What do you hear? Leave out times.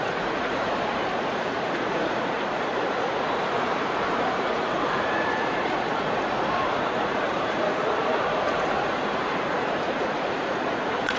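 Ballpark crowd murmur throughout.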